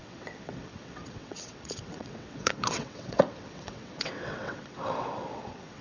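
Chopsticks clicking a few times against the serving board as a thick slice of raw salmon sashimi is picked up, the sharpest clicks about three seconds in. A soft rustling noise follows.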